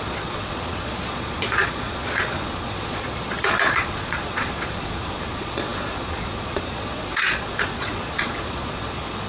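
Scattered light crinkles and clicks of fingers handling and peeling thin plastic film with a sticker tab. The sharpest snaps come about three and a half seconds in and again about seven seconds in.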